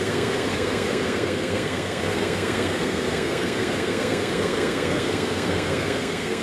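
Water rushing down a rocky cascade, a steady, even rush of white water that cuts in suddenly.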